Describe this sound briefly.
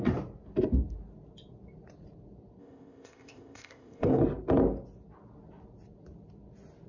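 Small objects handled on a tabletop: a glass perfume bottle and a hairbrush knock and clatter.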